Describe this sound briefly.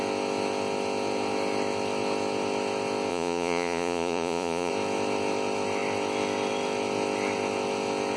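Aquarium pump humming steadily on mains power, with faint bubbling of aerated water.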